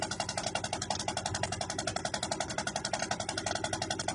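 Fishing boat's engine running steadily with a rapid, even throb.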